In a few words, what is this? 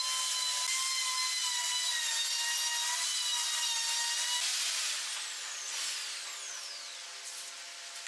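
power tool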